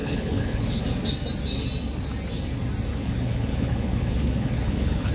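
Steady low background rumble, with a few faint high squeaks about a half to one and a half seconds in.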